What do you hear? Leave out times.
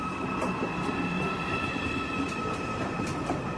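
Deutsche Bahn ICE high-speed train running slowly alongside the platform.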